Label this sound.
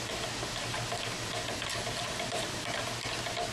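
sewing machine parts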